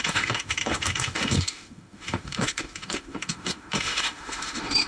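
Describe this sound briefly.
Irregular scraping, clicking and knocking of a hand tool cutting into and digging out old repair material in a polypropylene plastic gas tank.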